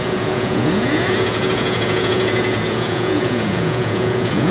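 Case IH JX100 tractor's diesel engine running steadily under load, driving a Paksan S 8002 square baler as it picks up and bales barley straw, heard from inside the cab. A few short tones glide down and back up in pitch over the steady noise.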